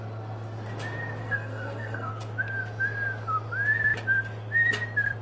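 A person whistling a short wavering tune in quick connected notes, starting about half a second in. A steady low hum runs underneath, with a few sharp clicks.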